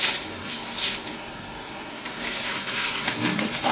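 Aluminium foil on a sheet pan crinkling and rustling in short bursts as hands fold soft bread dough over the filling.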